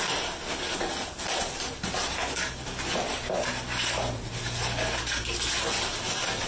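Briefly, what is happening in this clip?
Flour being scooped out of a paper flour bag with a measuring cup: the paper bag rustles and the cup scrapes and scoops in irregular bursts.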